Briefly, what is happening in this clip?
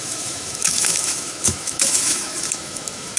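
Large knife chopping freshly dug cassava roots off their stems.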